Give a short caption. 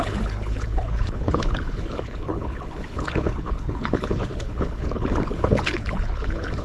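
Inflatable kayak being paddled and pushed through fallen tree branches on the water: a steady run of irregular crackles, knocks and scrapes of twigs and leaves against the hull and paddle.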